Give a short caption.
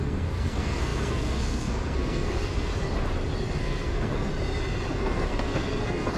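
Double-stack intermodal container freight train rolling past at close range, its wheels clicking in a steady rhythm over the rail joints.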